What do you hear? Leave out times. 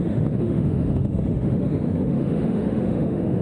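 Airflow over a camera microphone during a tandem paraglider flight.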